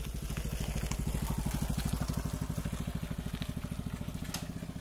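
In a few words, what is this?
motorcycle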